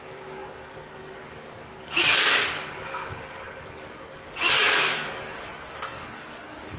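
Cordless nailer fired twice into a wooden door casing: two sharp shots about two and a half seconds apart.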